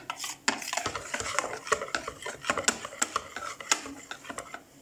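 Wire whisk beating batter in a plastic bowl: a fast run of clicking, scraping strokes that thins out and fades near the end.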